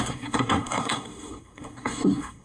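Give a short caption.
Sheets of patterned scrapbook paper being handled and laid down on a wooden tabletop: a few sharp taps and knocks with light paper rustle between them.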